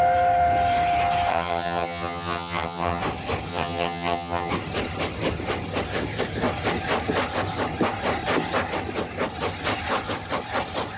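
Steam locomotive passing at speed. It comes in suddenly and loud, with a two-note whistle held for about two seconds, then fast, even exhaust beats over the rumble of the train.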